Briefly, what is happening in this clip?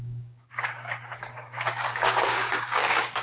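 Aluminium foil crinkling and tearing as it is peeled open by hand from around a cooked pork butt, in irregular spells broken by short pauses.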